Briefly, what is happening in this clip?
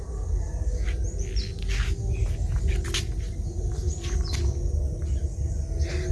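Outdoor ambience: birds chirping over a low steady rumble.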